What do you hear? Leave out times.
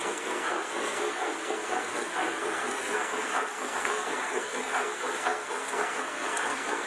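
Lionel O-gauge model train running on three-rail track.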